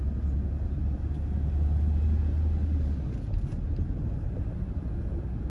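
Low road and engine rumble inside a moving car's cabin: a steady drone that eases off slightly about three seconds in.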